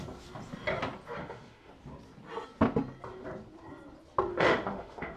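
School chairs with wooden seats and metal legs being lifted off the desks and set down on the floor: repeated knocks and clatter, the loudest about two and a half and four and a half seconds in.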